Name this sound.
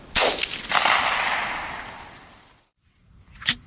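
shotgun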